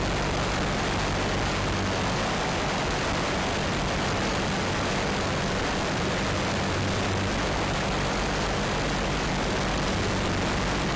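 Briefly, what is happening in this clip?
Legal Eagle ultralight's engine and propeller running steadily in flight: a loud, close engine drone under a heavy rush of noise, with a low hum that wavers slightly.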